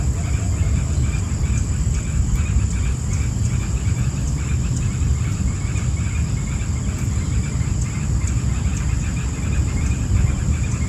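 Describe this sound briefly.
Evening outdoor ambience of insects: a steady high buzz and a pulsing chirp run throughout, over a low steady rumble.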